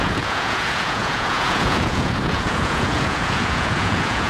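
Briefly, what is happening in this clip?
Wind buffeting the microphone on a moving motorcycle.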